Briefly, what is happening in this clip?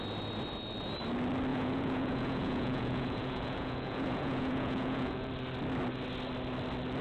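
Parkfun Scout model airplane's motor heard from a camera mounted under the plane, running at a steady pitch over loud wind rush.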